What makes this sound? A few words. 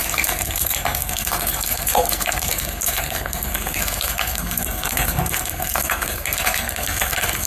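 stream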